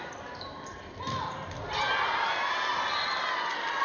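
Indoor volleyball rally: the ball is struck sharply several times in the first couple of seconds over the noise of a gym crowd. The crowd's voices grow louder about halfway through.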